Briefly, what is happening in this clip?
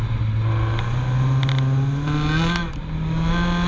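Car engine revving up and easing off over and over through an autocross run, heard from beneath the car over tyre and road roar, with brief tyre squeal a few times.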